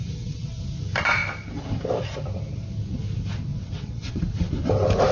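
Spatula stirring and scraping mashed sweet potato and powdered milk around a nonstick frying pan, in uneven strokes. A sharp knock about a second in is the loudest sound.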